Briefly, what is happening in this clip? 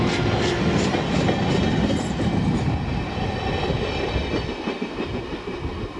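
Amtrak passenger cars, Superliner cars and a trailing observation car, rolling past close by.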